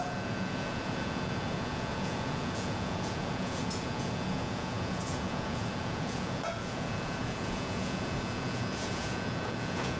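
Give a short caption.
Steady machine hum with a few faint high tones, broken by occasional short clicks and knocks, about five in all.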